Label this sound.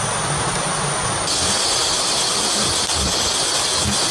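digging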